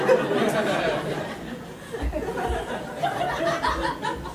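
Audience laughing, loudest for the first two seconds and then tapering off into scattered chuckles.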